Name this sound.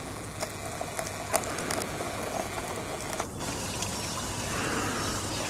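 ambience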